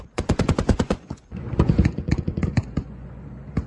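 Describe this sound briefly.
Gunfire from carbines and a Humvee's turret-mounted machine gun. Spaced single shots come first.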